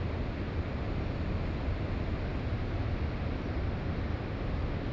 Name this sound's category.
Sound effects > Natural elements and explosions